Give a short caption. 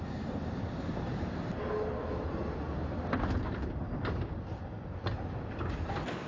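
Refuse-collection truck machinery running: a steady low engine rumble with scattered clanks and rattles from the lifting gear.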